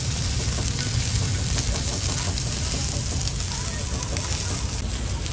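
Pork belly sizzling as it grills, with a steady low rumble underneath.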